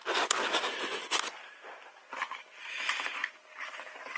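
A utility knife scraping and cutting the plastic insulation off copper electrical wire against a plastic cutting board, in several scratchy bursts with a couple of sharp clicks in the first second or so.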